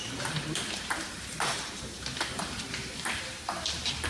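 Table tennis rally: the celluloid ball clicking off the bats and the table in turn, about two sharp ticks a second.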